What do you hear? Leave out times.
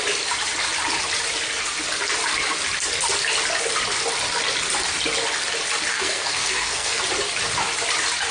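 Steady, even hiss of water in the background.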